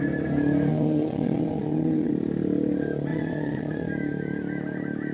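Kukuak balenggek roosters crowing over a motorcycle engine running close by. One long crow ends about half a second in, and another starts about halfway through and wavers up and down in steps to the end, in the tiered manner of this breed.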